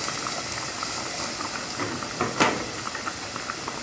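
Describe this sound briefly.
Minced garlic sizzling and crackling in a little oil in a small pan, as it browns.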